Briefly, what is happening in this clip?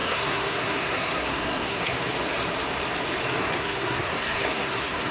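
Mutton liver, kidney and heart in green masala sizzling in a pressure cooker over a high gas flame. The gravy has dried down, so the meat is frying in its own oil. A low, even hiss.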